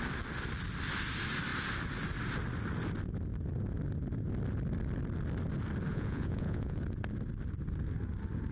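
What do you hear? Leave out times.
Loud, steady rush of freefall wind blasting over a skydiver's helmet-mounted camera microphone.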